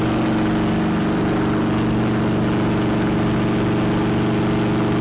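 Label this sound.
helicopter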